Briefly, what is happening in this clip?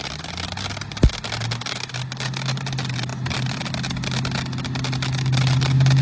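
Firework fountain burning.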